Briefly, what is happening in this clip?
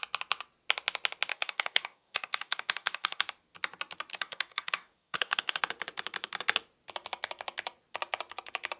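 Tecware Phantom+ 87 mechanical keyboard with pre-lubed Tecware Wraith Pink linear switches being typed on fast and continuously, in runs of rapid keystrokes broken by a few brief pauses. Its stabilizers are well tuned, with no rattle or tick.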